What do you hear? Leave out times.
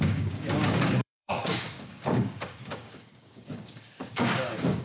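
Fibreglass engine-room module knocking and thudding against the catamaran's fibreglass hull as it is lowered and seated, a string of about a dozen irregular knocks.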